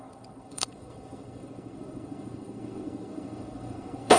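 A single 9mm gunshot from a Rock Island Armory AL9.0 revolver fired single action, with an echoing tail, near the end. A short click about a second in, the hammer being cocked, and a steady low drone underneath.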